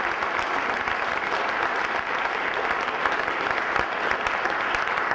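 Conference audience applauding steadily: many hands clapping at once in a large hall.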